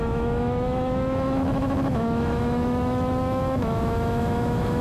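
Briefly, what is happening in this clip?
Yamaha MT-09's inline-three engine running hard at highway speed.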